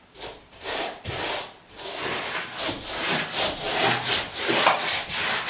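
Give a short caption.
Paper being brushed onto a wall: rapid, repeated rubbing strokes of a paperhanging brush over freshly hung wallpaper.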